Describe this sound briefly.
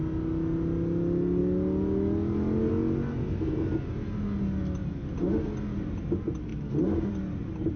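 Audi R8 V10 Plus's naturally aspirated 5.2-litre V10 heard from inside the cabin: revs rising and falling as the car slows and gears down, with quick rev spikes on the downshifts.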